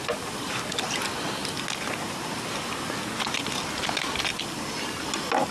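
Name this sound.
knife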